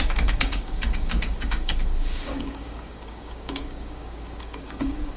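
Typing on a computer keyboard: a quick run of keystrokes entering a password, then two separate clicks, one about three and a half seconds in and another a second or so later.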